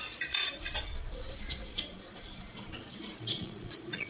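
Metal spoon and fork clinking and scraping on a ceramic plate during a meal. There are two sharp clinks in the first second, then fainter taps and scrapes.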